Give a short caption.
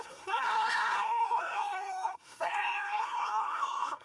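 A young man screaming: about four long, high-pitched screams in a row, each held steady, with short breaks between them.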